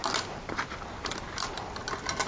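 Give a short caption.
Steel chainsaw chain rattling and clinking as it is handled and fitted around the Sterwins chainsaw's guide bar: a run of light metallic clicks and jingles.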